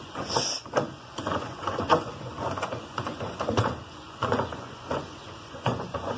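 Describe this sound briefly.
Wooden spoon scraping and knocking against a metal baking pan while stirring sugar melting into caramel, in quick irregular strokes.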